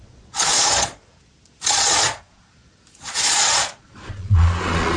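Saw chain being pulled by hand along its guide bar, the links and cutters sliding in the bar groove with a dry rasping rattle, in four short strokes about a second apart, just after the chain has been tensioned.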